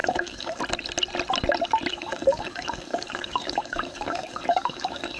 Millennium Park, Chicago, IL, USA - Crown Fountain - Below Ground
Recorded with Zoom H4N with external hydrophone. The clip consists of three clips with different hydrophone placement as below:
1. Hydrophone was placed below ground in the 3/4" black granite gap where water drains in the basin, around 2-3 inches below the water surface.
2. Hydrophone was placed at the same location, but just beneath the water surface.
3. Hydrophone was placed below ground, in the gap between the metal grate directly under the waterfall and the black granite tile.
2 June 2017